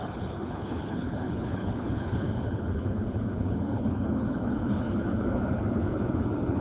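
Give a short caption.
Boeing 757-200F's jet engines after touchdown, a broad roar that grows louder during the landing rollout. A whine runs through it, slowly falling in pitch.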